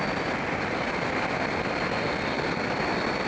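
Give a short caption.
Steady wind rush and road noise from a Yamaha FZS600 Fazer motorcycle cruising at road speed, heard from the rider's helmet-mounted camera. The level holds even throughout.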